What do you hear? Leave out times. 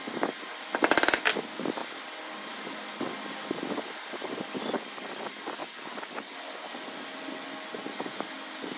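A steady machine hum runs under scattered clicks and knocks as boards, a tape measure and a glue stick are handled on a workbench.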